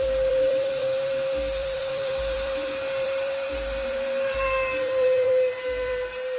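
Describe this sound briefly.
Trim router used as a CNC router spindle, running at full speed with a steady high whine while the machine engraves digits into a wooden board. Extra rasping cutting noise comes and goes as the bit moves through the wood.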